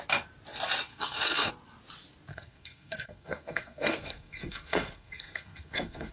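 Steel moped fork leg scraping and clinking against its mount as it is worked into place by hand: a run of irregular metal scrapes and clicks, the loudest a harsh scrape about a second in.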